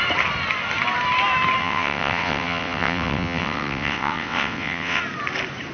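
Distant shouting and calling from Australian rules footballers and spectators on the ground, many short calls and one longer held call about half a second in.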